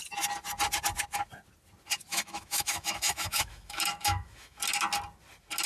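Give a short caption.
Ratcheting box-end wrench clicking in quick rasping runs as it tightens the locking nuts on a Timbren helper-spring bracket, in several bursts with short pauses between strokes.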